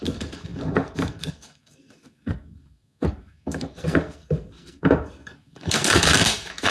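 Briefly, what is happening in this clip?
A tarot deck being shuffled by hand: repeated bursts of cards riffling and clicking against each other, with short pauses between bursts.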